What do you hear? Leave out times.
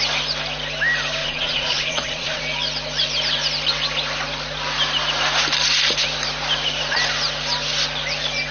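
Outdoor ambience of many birds chirping and calling, over a steady low hum.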